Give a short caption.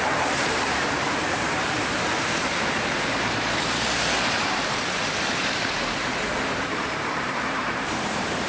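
Busy city street traffic with Routemaster double-decker buses and black cabs driving past, their diesel engines rising and falling in pitch as they pull away and change gear.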